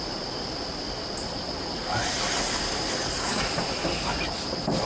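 A steady high-pitched insect chorus in the woods. From about two seconds in, soft rustling with small clicks joins it, and near the end there is a single sharp knock, the loudest sound.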